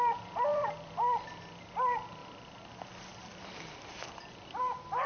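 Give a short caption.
Beagle rabbit hounds baying on the chase. First one hound gives a string of short, arched bays.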